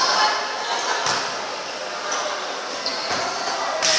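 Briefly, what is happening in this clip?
Volleyball being struck by players' hands in a rally.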